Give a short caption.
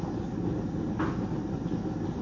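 A large pot at a rolling boil over a strong burner, giving a steady low rumble.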